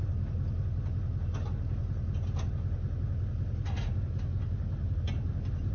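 Pickup truck engine idling steadily with a low rumble, while sharp metal clinks from hitching a trailer sound about four times.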